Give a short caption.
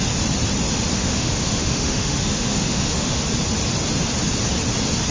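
Steady rush of water from a stream cascading over rocks.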